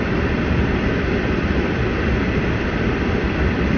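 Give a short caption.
Steady rumble of a car's engine and tyres on a snow-covered road, heard from inside the cabin, with a few scattered knocks.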